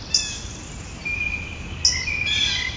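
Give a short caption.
Several birds calling and chirping together in a busy, overlapping chorus of short repeated notes, over a faint steady low hum.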